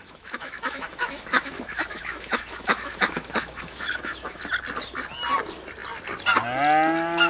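Farmyard animal sounds: a busy stream of short poultry calls, with geese and ducks honking and quacking. About six and a half seconds in, a single long, steady-pitched cow moo lasts about a second.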